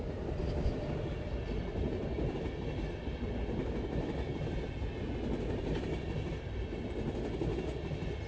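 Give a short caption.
An electric-hauled InterCity train with double-deck coaches passing close by. There is a steady rumble of wheels on rail with a high whine.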